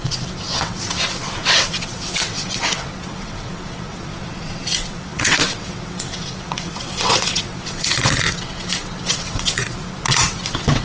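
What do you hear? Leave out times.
Blue painter's tape being pulled, torn and pressed along the edges of a wooden box frame, heard as scattered short rips and rustles with light knocks of the frame on the mat.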